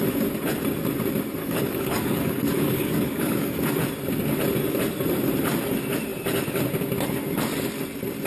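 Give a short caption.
Fireworks going off all around: a dense, continuous crackle of many distant bangs, with a few louder, nearer bangs standing out, several of them late on.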